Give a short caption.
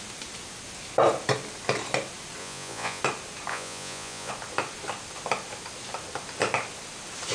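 A metal spoon stirring batter in a glass bowl, clinking against the glass.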